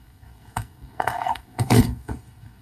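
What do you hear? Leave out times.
A few faint clicks of seed beads and needle being handled while stitching beadwork.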